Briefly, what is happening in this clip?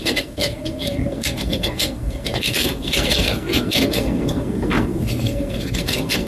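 Polystyrene foam being cut and scraped with a utility knife blade: a string of short scratchy rubbing strokes, with squeaky tones at times as the blade drags through the foam.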